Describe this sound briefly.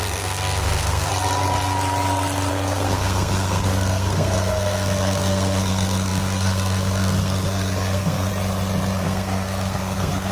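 Diesel engines of two HMT tractors, an HMT 5911 and an HMT 3522, running steadily together while the tractors are hitched back to back and pulling against each other in a tug-of-war.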